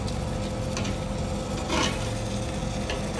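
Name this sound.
stirring pot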